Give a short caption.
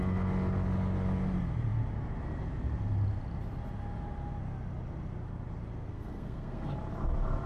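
Motorcycle engine running steadily while riding in city traffic.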